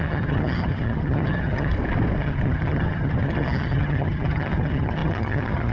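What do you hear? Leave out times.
Wind buffeting the microphone of a camera carried on a mountain bike, over the steady rumble and rattle of the bike rolling fast along a rough dirt road. A few brief hisses come and go.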